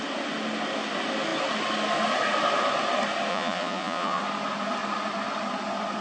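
Steady, even whirring background noise with a faint hum underneath, and no distinct calls or knocks.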